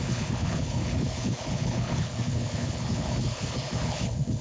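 A workshop power tool running steadily with a low, rough sound.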